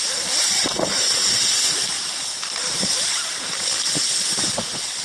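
Outdoor field ambience: a steady high-pitched hiss over low wind rumble on the microphone, with scattered knocks and rustles.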